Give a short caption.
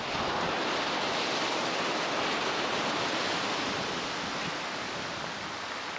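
Sea surf breaking on a beach.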